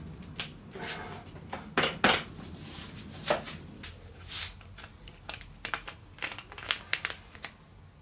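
Handling knocks and clicks of a folding e-bike's seat post being pushed into place by hand, loudest about one and a half to three and a half seconds in, then lighter, quicker clicks in the second half as a folding pedal is worked.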